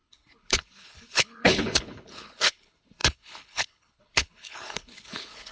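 Long-handled digging tool striking hard, stony soil again and again while digging a hole: a sharp strike every half second to second, with soil scraping and crumbling in between.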